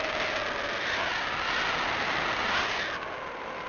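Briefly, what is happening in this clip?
Wind blasting across a helmet-mounted camera microphone, loud and distorted, with a faint wavering whistle.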